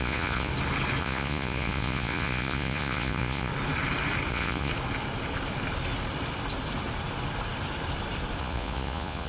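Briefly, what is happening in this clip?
Steady rain hiss.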